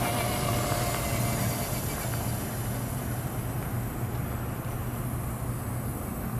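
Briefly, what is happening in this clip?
Traxxas TRX-4 Sport RC crawler's electric motor and drivetrain whining as it drives over dirt and grass, over a steady hiss.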